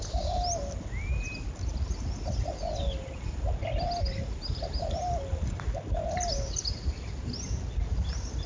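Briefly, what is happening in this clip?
Birds chirping and calling in many short rising and falling notes.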